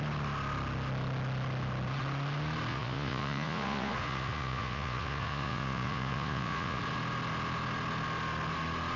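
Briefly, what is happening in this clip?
Ducati 620 Desmodue air-cooled L-twin engine at racing speed, heard from on the bike. It revs up through each gear, drops at the shifts and falls away when the bike slows for corners, again and again, under a steady rush of wind noise.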